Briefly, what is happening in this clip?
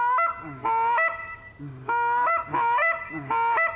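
Hand-blown Canada goose call sounding a string of imitation honks and clucks, each note breaking in pitch.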